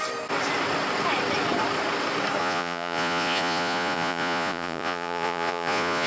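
Street ambience: steady traffic noise with indistinct voices in the background, the sound stepping up abruptly about half a second in.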